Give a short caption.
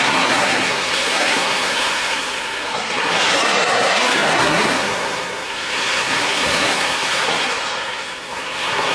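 Small lake waves washing up over a pebble beach.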